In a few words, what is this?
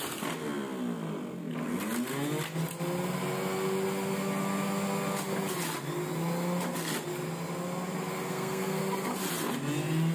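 juicer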